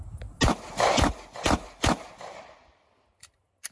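A 9mm semi-automatic pistol fired four times in quick succession, about half a second apart, each shot trailing off in a short echo. Two faint ticks follow near the end.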